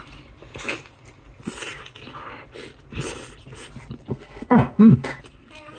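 A young child's wordless vocal sounds: breathy noises, then two short high squeals that fall in pitch, about four and a half seconds in.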